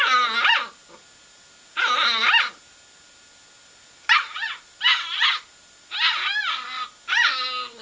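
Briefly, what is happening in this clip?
Seven-week-old Border Collie puppy barking and yapping crossly at a radiator, after it burnt his nose: high-pitched yaps in quick bursts with short pauses between them.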